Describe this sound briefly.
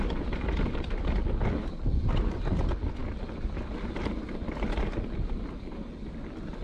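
Mountain bike ridden fast down a dirt woodland trail: tyres rolling and rumbling over the ground, with the bike rattling and knocking over roots and bumps and wind buffeting the microphone.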